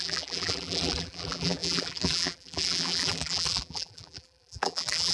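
Irregular rustling and crinkling as things are handled close to the microphone, with a short pause about four seconds in.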